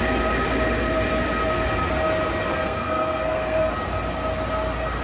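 Electric locomotive and double-deck coaches moving away along the platform: a steady high whine over the rumble of the wheels, both fading as the train draws off.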